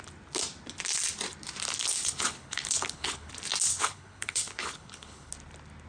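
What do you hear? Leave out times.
Thick, glossy slime being pressed and poked by hand, giving a rapid run of sharp bubble pops and crackles.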